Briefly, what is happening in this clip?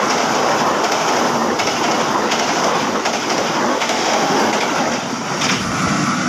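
Passenger train passing close by: a loud, steady rush of wheels on rails as the coaches go past.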